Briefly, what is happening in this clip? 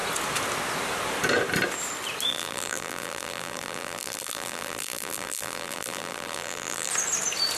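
Small knife clicking and scraping on an onion as its dry papery skin is peeled away: scattered short clicks and rustles, a few sharper ones. Birds chirp faintly now and then.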